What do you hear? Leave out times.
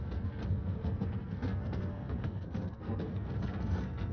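Miniature railway coach running along its track, heard from on board: a steady rumble from the wheels and running gear, with constant rapid clicking and rattling of the carriage.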